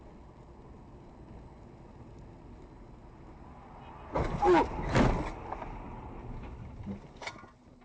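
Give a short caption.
Car crash recorded by a dashcam inside the car: steady road noise.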